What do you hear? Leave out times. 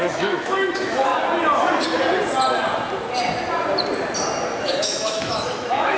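Basketball bouncing on a hardwood gym floor during play, with short high sneaker squeaks and background voices of players and spectators, echoing in a large gym.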